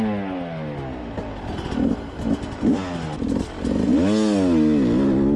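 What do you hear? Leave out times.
Enduro dirt bike engine heard up close from the bike, revving up and dropping back again and again as it is ridden hard along a rough singletrack.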